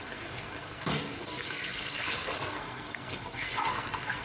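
Water poured from a steel tumbler into an aluminium cooking pot of masala, splashing in two pours. A sharp knock about a second in is the loudest sound.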